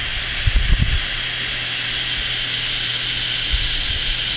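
A steady hiss with a low hum under it, broken by a few dull low thumps about a second in and again near the end.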